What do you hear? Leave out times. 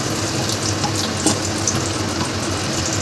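Fish-roe pakoras sizzling in hot oil in a kadhai.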